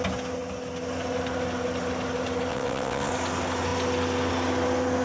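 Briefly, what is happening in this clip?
Bobcat S570 skid-steer loader's diesel engine running at steady working speed while driving a hydraulic sweeper broom across milled asphalt, a steady engine drone with a hydraulic hum and a brushing hiss, loudest as the machine passes closest.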